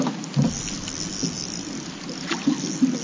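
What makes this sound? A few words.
boat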